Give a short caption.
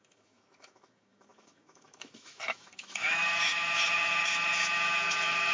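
Light clicks and handling of a pencil and caliper.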